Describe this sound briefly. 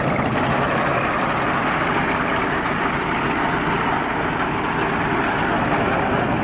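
Massey Ferguson 1035 DI tractor's three-cylinder diesel engine running steadily under load while it drives a front-mounted reaper cutting wheat, a constant hum at an even pitch.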